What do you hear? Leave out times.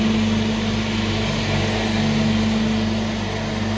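Afinox three-door refrigerated counter on a test run, its refrigeration unit running with a steady hum.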